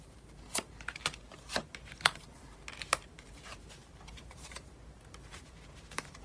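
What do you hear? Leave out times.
Tarot and oracle cards being drawn from a deck and laid out one by one on a cloth-covered table.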